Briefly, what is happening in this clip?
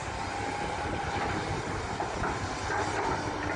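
SANY SY215C hydraulic excavator's diesel engine running steadily under load.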